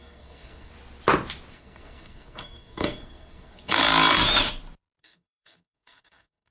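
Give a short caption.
A few metal clinks and knocks from hand tools on the rear wheel's sprocket.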